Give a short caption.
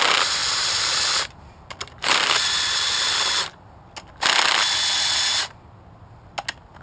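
Cordless power driver with a long bit backing out the crankcase bolts of a GY6 scooter engine.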